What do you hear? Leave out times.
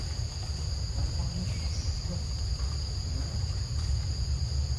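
Steady high-pitched drone of insects in forest undergrowth.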